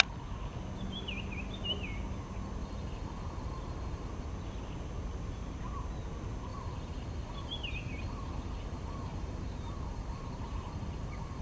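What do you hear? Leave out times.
Birds chirping briefly now and then over a steady low outdoor rumble, with three sharp clicks.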